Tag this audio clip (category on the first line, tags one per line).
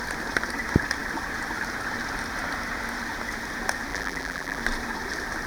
Soundscapes > Nature
raspberry-pi
weather-data
nature
natural-soundscape
alice-holt-forest
data-to-sound
modified-soundscape
Dendrophone
field-recording
phenological-recording
soundscape
sound-installation
artistic-intervention